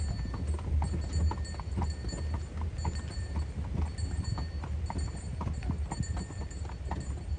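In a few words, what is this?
horse hooves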